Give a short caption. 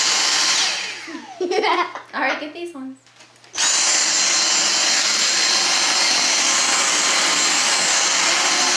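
Dyson DC59 Motorhead cordless stick vacuum running on carpet through its motorized floor head.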